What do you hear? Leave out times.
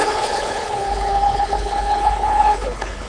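Electric RC mono-hull speedboat running flat out: a steady high whine from its brushless motor and drive.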